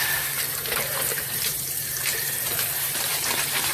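Kitchen tap running steadily, water splashing over raw shrimp in a plastic colander and into a stainless steel sink as they are rinsed by hand, with a few brief clicks.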